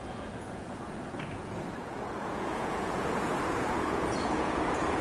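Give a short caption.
Steady running noise of a tram, heard from on board.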